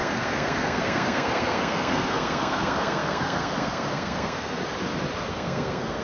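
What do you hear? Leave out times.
Ocean surf breaking and washing up the sand, a steady rush that swells and eases as the waves come in.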